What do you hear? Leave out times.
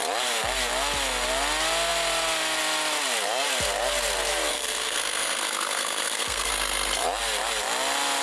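Echo CS-350TES top-handle chainsaw's two-stroke engine running at high revs while cutting into a block of wood.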